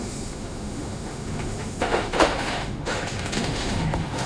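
Clear plastic wrapping rustling and crinkling in irregular bursts as it is pulled off a packaged item, starting about two seconds in.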